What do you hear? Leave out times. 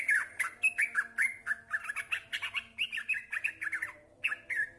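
Young yellow-vented bulbul singing nonstop.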